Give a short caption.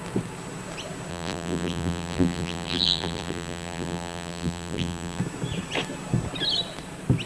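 A dog barking now and then.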